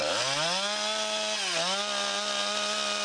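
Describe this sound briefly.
Cutter's Edge 2171 chainsaw's two-stroke engine, just warm-started and running at high idle.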